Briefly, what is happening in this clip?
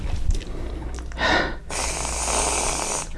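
Aerosol can of whipped cream spraying onto a pickle.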